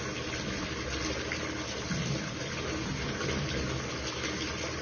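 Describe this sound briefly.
Spring water pouring in a steady stream from a pipe outlet in a concrete wall and falling onto stones below.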